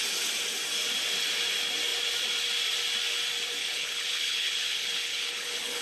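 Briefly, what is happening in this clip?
Abrasive blasting in a sandblast cabinet: a blast gun with a ceramic nozzle sending a steady hiss of grit against a cast metal slicer part, with a faint steady hum beneath.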